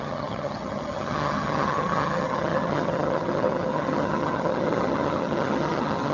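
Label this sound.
freight train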